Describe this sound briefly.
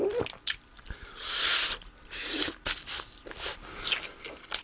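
Close-miked chewing and crunching of a glazed sausage-and-rice-cake skewer (sotteok), with many quick wet clicks and crunches of the bites.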